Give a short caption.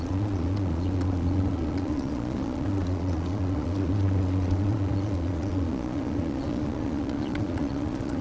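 Diesel locomotive idling with a steady hum.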